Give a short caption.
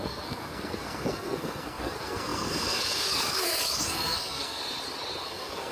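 Kyosho Inferno Neo 3.0 VE electric RC buggy, with a 2000kV brushless motor on 6S, passing at speed run pace.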